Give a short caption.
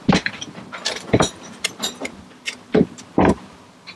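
Brown packing tape and thin cardboard being worked by hand: tape pulled from the roll, cut with a box knife and pressed onto the cardboard pieces, giving a run of sharp crackles and clicks.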